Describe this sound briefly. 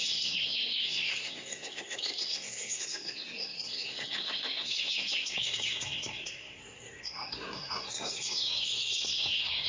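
Small songbirds singing almost without a break, with fast trills and chirping whistles that sweep up and down in pitch.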